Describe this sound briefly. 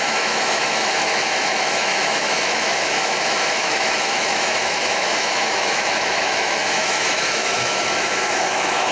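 Handheld hair dryer blowing steadily, with a thin steady whine over the rush of air, as it warms a frost-covered liquid-nitrogen transfer line to thaw it.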